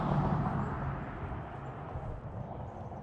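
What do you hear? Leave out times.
A vehicle crossing the road bridge overhead.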